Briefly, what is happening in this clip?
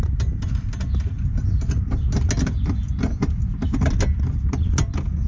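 Small, irregular metal clicks and taps from a hand screwdriver working a screw into the air-box bracket in a car's engine bay, over a steady low rumble.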